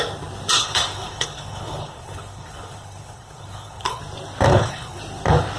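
A spoon knocking and scraping against plastic bowls as thick cream mixture is scraped out into a plastic container. It gives a few scattered light clicks, with the two loudest knocks near the end.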